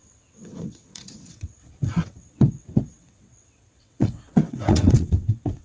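Knocks and thumps as a plastic fish-measuring board and gear are handled in a wooden boat: a few separate knocks, then a quicker cluster from about four seconds in.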